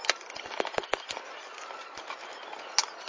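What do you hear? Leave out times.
Small hand-held electric screwdriver driving screws into the parts of a wooden CNC router carriage in a few short bursts, between sharp clicks and knocks of screws and metal parts handled on a wooden table.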